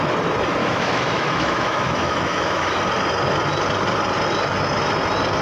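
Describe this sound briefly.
A car approaching along the street, its engine and tyres growing slowly louder over a steady outdoor hiss.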